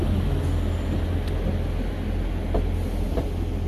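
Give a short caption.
Class 158 diesel multiple unit passing close by, its underfloor diesel engines droning low and steady while the wheels clatter over points and rail joints in irregular clicks.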